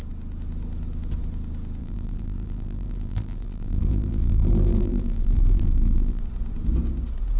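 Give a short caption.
Honda CR-Z's 1.5-litre four-cylinder engine through a custom direct trumpet muffler, heard from inside the cabin.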